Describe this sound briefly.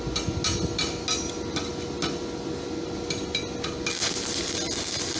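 Stick (shielded metal arc) welding: a few scattered clicks and taps.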